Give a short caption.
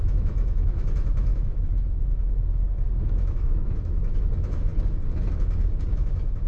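Steady, loud low rumble of an open-top double-decker bus on the move: wind over the open top deck and the drone of the engine and tyres.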